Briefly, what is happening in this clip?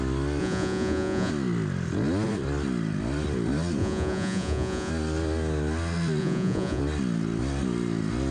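A 2006 Honda CRF250R's four-stroke single-cylinder engine, heard from on the bike while it is ridden hard around a motocross track. The pitch revs up and falls away over and over as the throttle opens and closes, with a few stretches held steady at high revs.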